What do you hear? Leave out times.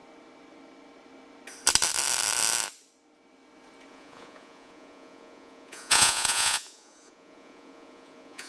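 Electric arc welding on steel pipe and angle iron: six separate bursts of buzzing arc noise that start and stop abruptly. Two short tack welds come first.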